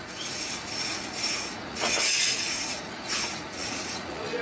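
Factory floor noise: a steady noisy background with a louder burst of noise about two seconds in.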